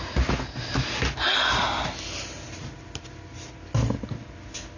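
Rustling and handling noise of a person leaning over close to the phone, loudest about one and a half seconds in, then a single sharp knock about four seconds in.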